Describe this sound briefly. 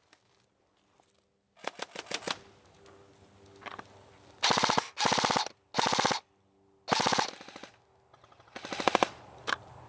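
Airsoft guns firing on full auto.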